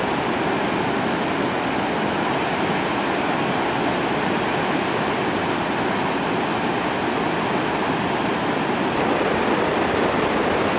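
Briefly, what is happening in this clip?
Steady rushing of a glacial mountain river running over boulder rapids.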